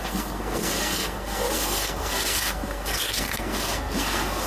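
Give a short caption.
Handling noise from a handheld camera being moved: irregular rustling and soft knocks.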